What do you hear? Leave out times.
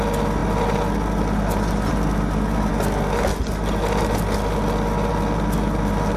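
Kubota tractor's diesel engine running steadily at a constant speed, with a few faint ticks and clicks.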